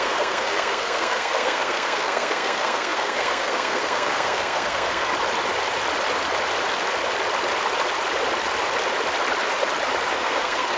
中路坑溪, 埔里鎮桃米里, Taiwan - small Stream
small Stream
Zoom H2n MS+XY